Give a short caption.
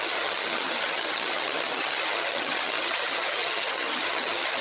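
Shallow river rushing over rocks and rapids: a steady, unbroken rush of flowing water.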